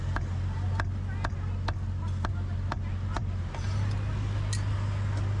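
Cleaver chopping grilled beef on a round chopping block, sharp knocks about two a second that stop about three seconds in, over a loud steady low hum.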